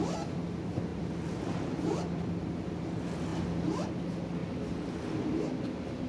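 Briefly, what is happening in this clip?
Automatic flat-bed die-cutting machine for corrugated board running: a steady low hum under loud mechanical noise.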